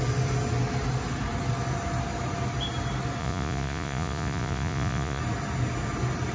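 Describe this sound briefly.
High-speed film blowing extrusion machine running: its inverter-driven three-phase main motor and gearbox give a steady low hum over an even mechanical noise, with a few faint steady tones above.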